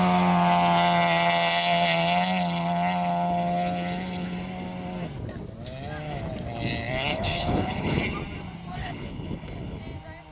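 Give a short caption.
Rally car engine accelerating hard on a gravel stage, rising in pitch with two gear changes, growing louder as the car approaches and loudest as it passes.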